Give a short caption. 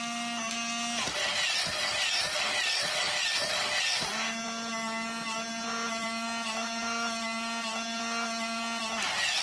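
Toy robot dog's small geared motors running.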